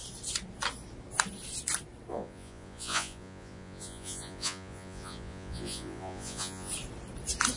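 Paper banknotes being handled close by: a string of short, crisp rustles and crackles, irregular, one or two a second.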